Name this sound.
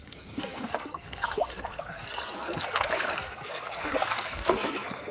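water splashing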